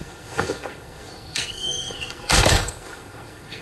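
A door opening: a sharp latch click, a brief high squeak, then a heavier thud about a second later.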